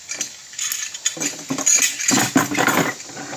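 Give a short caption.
Metal zipline hardware, a pulley and carabiner on the cable, clinking and rattling as it is handled, mixed with rustling and steps through undergrowth. The clatter is irregular and grows louder.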